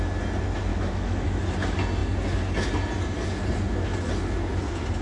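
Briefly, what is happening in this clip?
Tejas Rajdhani Express passenger coaches rolling on the track: a steady low rumble of wheels on rail, with scattered clicks over the rail joints.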